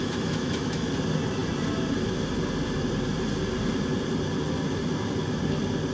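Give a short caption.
Mug and utensils handled while a drink is made.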